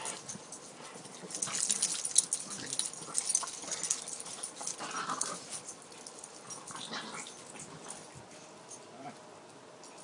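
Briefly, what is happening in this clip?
Pekingese dogs and a pug play-fighting.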